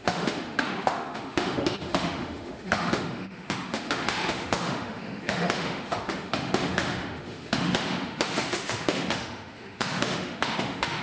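Boxing gloves smacking focus mitts: sharp slaps in rapid combinations of several punches, with short pauses between combinations.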